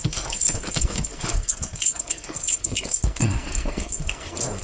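Pet dogs moving about close at hand while being petted, with many small clicks and scuffles throughout.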